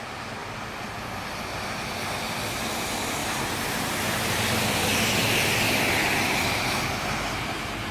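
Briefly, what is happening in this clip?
Traffic passing on a rain-soaked road.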